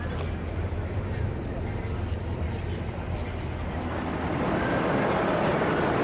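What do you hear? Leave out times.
Busy city street ambience: a steady low rumble of traffic.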